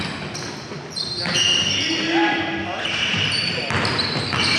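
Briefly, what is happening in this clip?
Live basketball game in an echoing gym: the ball bouncing on the court, sneakers squeaking on the floor, and players' voices calling out.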